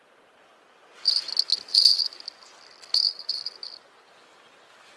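Bite alarm on a ledger rod ringing in quick, irregular jingling shakes for about three seconds, starting about a second in: fish pulling at the bait, which the angler puts down to small fish pecking and setting off false alarms.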